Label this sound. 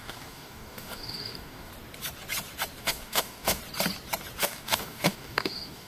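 bamboo knocking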